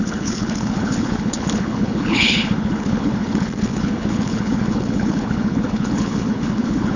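Outboard motor idling steadily at low revs, with a short noise about two and a half seconds in.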